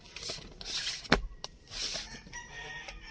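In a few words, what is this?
rooster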